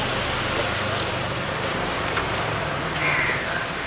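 Street noise with a steady low hum of traffic and idling engines, and a crow cawing briefly about three seconds in.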